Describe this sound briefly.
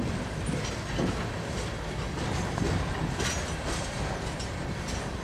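Freight train of open-top hopper cars rolling steadily past, steel wheels clattering over the rail joints with a continuous rumble and a few brief high wheel squeals.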